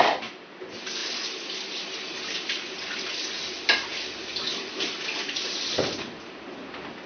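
Kitchen tap running into the sink for about five seconds, with a few light knocks of utensils against the sink. A short clatter comes just before the water starts and is the loudest moment.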